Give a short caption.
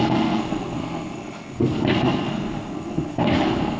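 New Year's Eve fireworks bursting at a distance.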